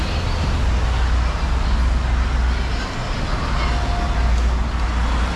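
City street traffic: a steady low rumble of passing cars and buses.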